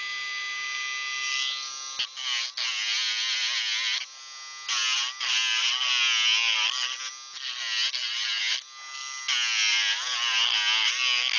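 Dremel rotary tool with a sanding drum grinding a dog's toenail. The small motor whines steadily for about two seconds, then the whine wavers up and down in pitch with a gritty sanding noise over several short passes separated by brief breaks.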